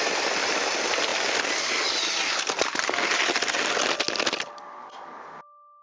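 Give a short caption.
Lego 9V train rattling along plastic track: a steady noisy rattle full of rapid clicks.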